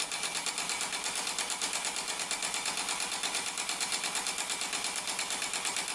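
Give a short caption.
Shop-built model steam engine running fast on compressed air, its cam-worked cross valve and rocker arm making a rapid, even clatter like a sewing machine.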